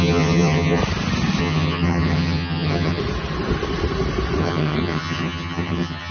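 Motor scooter ride: engine running steadily with wind rushing over the microphone.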